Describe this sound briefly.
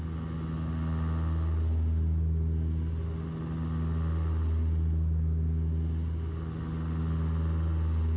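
Cabin sound of a de Havilland Canada Dash 8 Q300's Pratt & Whitney Canada PW123-series turboprop and four-blade propeller at take-off power through liftoff and the initial climb: a loud, deep, steady drone heard from beside the engine.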